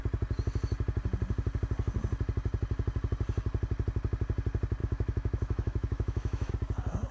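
Dual-sport motorcycle engine idling steadily, an even, rapid pulse of about ten beats a second.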